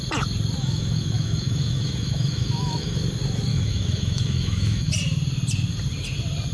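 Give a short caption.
Outdoor ambience: a steady high insect drone over a low hum.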